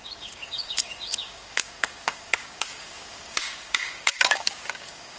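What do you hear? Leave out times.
Hatchet chopping and splitting short lengths of firewood into kindling: many sharp, irregular knocks, often in quick runs.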